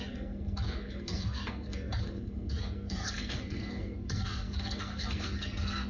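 A spoon stirring soup in a saucepan, with faint scrapes and light clinks against the pan over a steady low hum.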